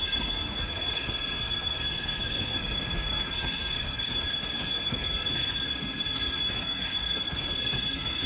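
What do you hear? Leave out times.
Freight train wagons rolling past: a steady rumble with a high, even ringing tone held over it.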